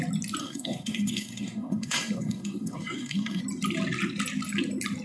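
Water bubbling in a steel pan while a steel spoon stirs the cut-open dishwash-liquid pouches in it. The spoon clinks sharply against the pan about two seconds in and again near the end.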